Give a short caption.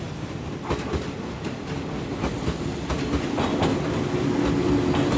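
JR 115-series electric train rolling slowly past on jointed track, its wheels clicking over rail joints and points, with a low hum that comes and goes.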